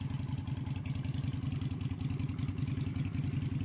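Yamaha XV250 Virago's air-cooled V-twin idling steadily through homemade open drag pipes, with a rapid, even beat. Its mixture screw has just been backed out a quarter turn, and the lean popping is gone.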